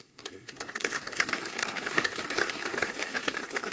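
Audience applause in a conference hall, rising about half a second in and dying away near the end.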